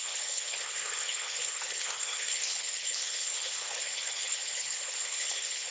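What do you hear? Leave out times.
Steady drone of forest insects: a continuous high-pitched whine over a hiss.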